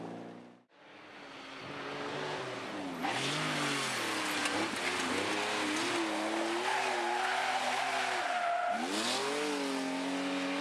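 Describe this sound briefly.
Rally cars driven hard past on a tarmac stage, their engines revving, with the pitch climbing and falling repeatedly as they accelerate, change gear and brake.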